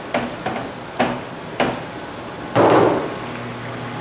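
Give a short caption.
A plastic basin knocked against the rim of a stainless steel mixing kettle to shake out the last of the rice slurry.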